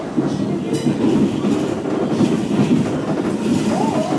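New York City Subway G train heard from inside the car as it runs along an elevated steel structure: a loud, steady rumble of wheels on rails, with a few knocks from the track.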